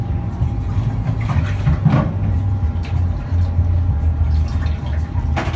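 Restaurant room ambience: a steady low hum with a faint steady tone, broken by brief clatters, the loudest about one and a half seconds in and another near the end.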